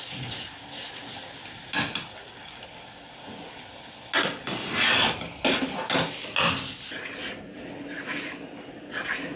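A steel ladle stirring dal in a stainless steel pot, scraping against the pot, with a sharp clink about one and a half seconds in and a run of scraping and metal knocks between about four and six seconds in.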